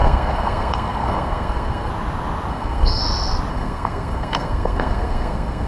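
Steady outdoor background hiss with a few sharp clicks from a baitcasting rod and reel being handled. There is a brief high buzz a little before the middle, and the loudest click comes past the middle.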